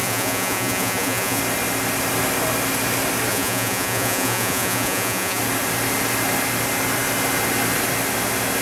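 Steady low hum with an even hiss, unchanging throughout, from a powered-up Mighty Viper PRW-5340 CNC bridge mill with its motors and pumps running.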